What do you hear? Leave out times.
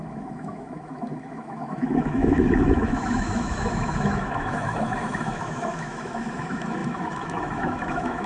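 Scuba regulator breathing recorded underwater: three long rushes of exhaled bubbles.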